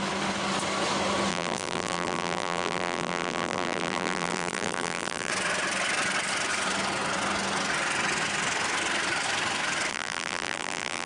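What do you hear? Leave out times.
Diesel-electric locomotive hauling a passenger train passes close by on the adjacent track.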